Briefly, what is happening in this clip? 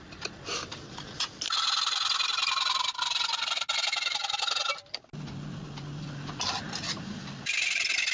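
Hand hacksaw cutting thin 1/16 in steel plate clamped in a bench vice, each stroke giving a rasping cut with a shrill ringing note that wavers.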